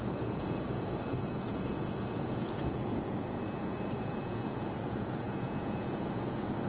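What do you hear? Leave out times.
A Fokker 100 jet airliner's rear-mounted Rolls-Royce Tay turbofans at takeoff power, heard from inside the cabin, with rumble from the wheels on the runway.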